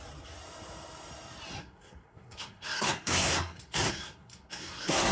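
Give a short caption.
Power drill driving a screw into exterior door trim in a series of short bursts.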